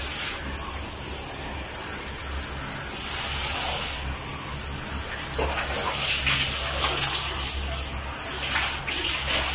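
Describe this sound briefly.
Handheld shower head spraying water onto a small dog standing in a plastic bucket.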